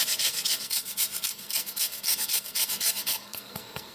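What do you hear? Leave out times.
A lemon being grated on a fine grater over fish fillets.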